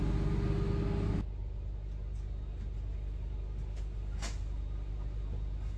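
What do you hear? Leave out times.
Steady idling hum of a 2016 Gillig BRT transit bus, heard from inside the cabin.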